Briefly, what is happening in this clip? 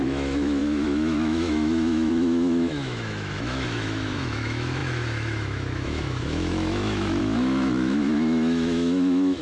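2023 KTM 450 SX-F single-cylinder four-stroke motocross engine revving hard and backing off again and again, its pitch climbing and falling with throttle and gear changes, heard from the rider's helmet camera.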